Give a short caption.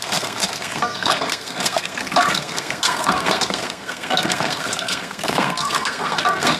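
Okra pods being washed by hand in a steel bowl of water: irregular splashing and sloshing as the pods are swished and lifted, with pods rubbing and knocking together.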